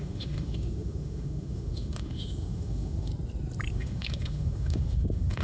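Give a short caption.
Golden apple snails being picked by hand from shallow water: scattered small clicks and crunches of their shells knocking together.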